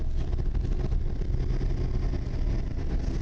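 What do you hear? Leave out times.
Interior noise of a New Flyer D40LF diesel city bus under way: steady engine and drivetrain rumble with road noise, and a whine that glides up and down in pitch several times as the bus speeds up and slows.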